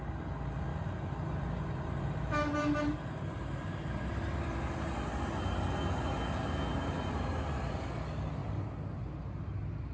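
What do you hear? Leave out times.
Heavy diesel semi-trucks running past at close range.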